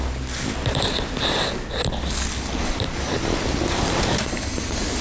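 A person moving about on a debris-strewn floor: scattered footsteps and sharp clicks and knocks of handling over a steady hiss, the loudest knock about one and a half seconds in.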